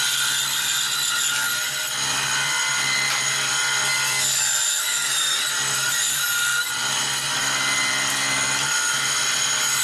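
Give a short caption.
Benchtop bandsaw running steadily, its blade cutting slowly along a curved line through a thick block of dense oak.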